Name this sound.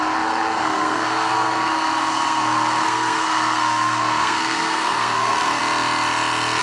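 pulling truck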